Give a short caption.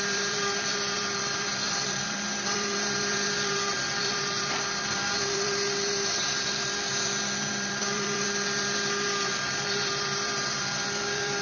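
Avid CNC router's spindle running steadily with an end mill cutting a pocket in wood.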